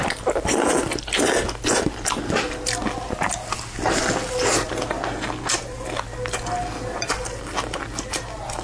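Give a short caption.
Close-miked eating sounds: steady chewing with crunching and wet mouth clicks, broken by several loud slurps of noodles and broth.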